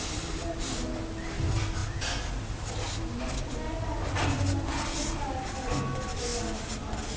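Graphite pencil scratching on paper in a series of short drawing strokes, quicker and closer together in the second half.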